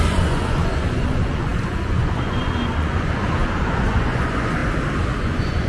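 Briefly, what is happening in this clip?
Steady road and traffic noise from a vehicle driving along a city street: a continuous low rumble of engine and tyres.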